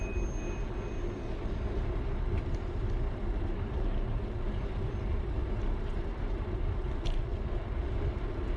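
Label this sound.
bicycle bell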